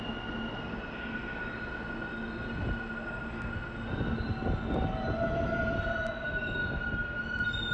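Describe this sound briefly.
New York City subway train running fast, a loud dense rumble and rattle of steel wheels on rail that starts abruptly.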